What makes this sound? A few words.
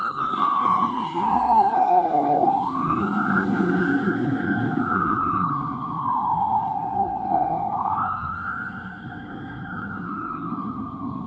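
siren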